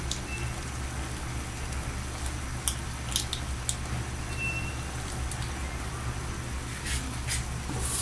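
A pan of chicken gizzards simmering in sauce, faintly bubbling and crackling, with a few sharp pops and ticks about three seconds in and again near the end, over a steady low hum.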